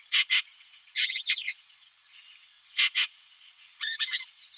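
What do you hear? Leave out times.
Small songbirds in succession.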